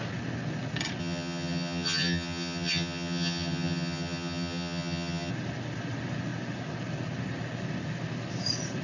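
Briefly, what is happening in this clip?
Pan of eggs and tomatoes cooking on an electric stove.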